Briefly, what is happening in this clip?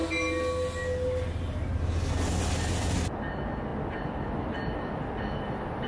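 A passenger train pulling into the station.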